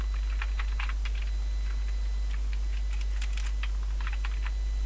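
Computer keyboard typing in a few short runs of key clicks, faint, over a steady low electrical hum.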